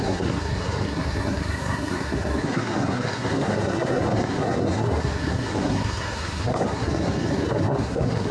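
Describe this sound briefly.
Motorcycle riding along a road, its engine and wind noise making a steady rough rumble on the helmet microphone.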